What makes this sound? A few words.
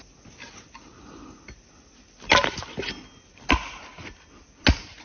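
hand saw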